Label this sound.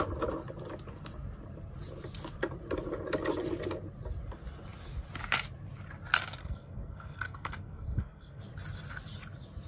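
die-cutting machine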